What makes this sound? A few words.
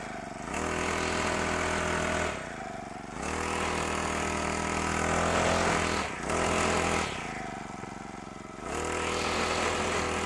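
brush cutter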